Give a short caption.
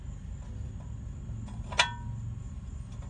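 Small metal clicks of an Allen key working a brake-shoe hold-down screw through the rear hub flange.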